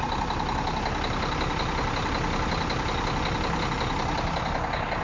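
Cummins ISX diesel engine of a Volvo 780 truck idling steadily with a fast, even rhythm, cold just after a cold start and warming up.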